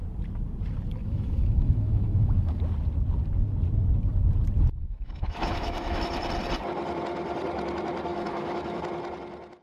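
Wind buffeting the microphone and water rushing along the hull of a sailboat under way. About halfway through, this gives way to an electric anchor windlass whirring steadily with a fast rattle of chain links as the anchor chain pays out over the bow roller. It stops shortly before the end.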